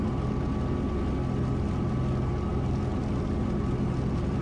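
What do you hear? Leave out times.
Kubota M4-071D tractor's diesel engine running steadily while driving a Woods BW12 batwing rotary mower.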